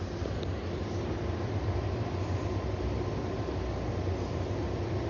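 Ryko automatic car wash machinery running steadily in the wash bay: a constant low drone with a held mid-pitched tone over an even rushing noise.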